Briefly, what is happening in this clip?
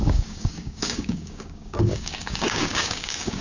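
Plastic shrink-wrap film crinkling and tearing in irregular bursts as it is slit with a pocket knife and peeled off a cardboard box.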